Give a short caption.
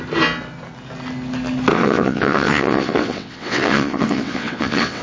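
Heavy steel plates being slid, turned and set down on a steel welding table and I-beam, clanking and scraping metal on metal several times.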